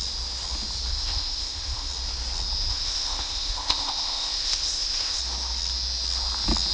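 A goat gives one short, faint bleat about four seconds in, over a steady high-pitched drone of insects. There is a small knock near the end.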